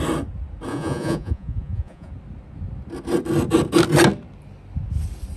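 Paper rasping against a paper trimmer as a print is squared up and cut: four separate scraping strokes. The longest and loudest, a quick run of rough strokes, comes about three seconds in.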